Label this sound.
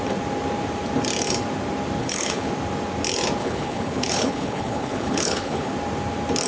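ratchet wrench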